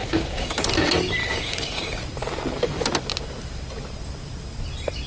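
A few faint knocks and taps, with birds chirping in the background.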